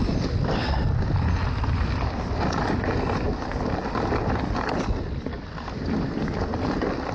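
Wind buffeting the camera microphone as a mountain bike rolls fast down a dirt singletrack, with tyre noise on the trail and short knocks and rattles from the bike over bumps.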